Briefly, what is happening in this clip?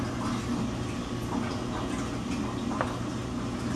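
Crayon scratching on paper laid on a plastic play table, with a few faint taps, over a steady low room hum.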